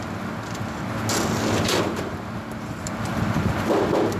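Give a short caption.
Steady low mechanical hum.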